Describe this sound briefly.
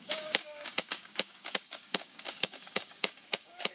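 Mock gunfire in a staged firefight.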